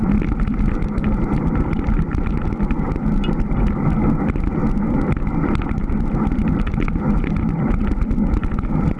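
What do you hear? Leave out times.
Steady, muffled rumble of a Surly Moonlander fat-bike being ridden over snow, its wide tyres rolling on the snowpack.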